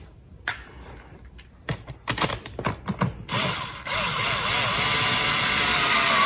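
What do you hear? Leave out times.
Small cordless electric screwdriver whirring as it drives screws through a plastic chair armrest into the seat.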